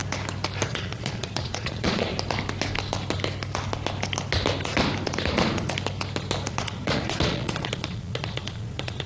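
Tap shoes striking a stage floor in an unaccompanied tap routine: quick, uneven clusters of sharp taps and heel clicks that thin out near the end, over a low steady hum.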